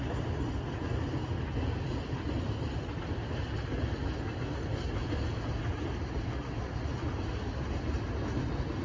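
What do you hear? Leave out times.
Freight train of empty flatcars rolling past at trackside, its wheels on the rails making a steady rumble.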